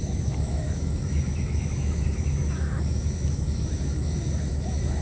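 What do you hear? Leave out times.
Outdoor ambience: insects trill steadily in rapid high-pitched pulses over a low, steady rumble.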